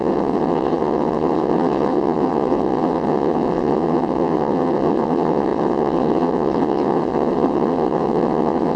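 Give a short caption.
Boeing 737-400's CFM56-3 jet engines running steadily at low power, heard from inside the passenger cabin as an even, unchanging noise with no rise in thrust.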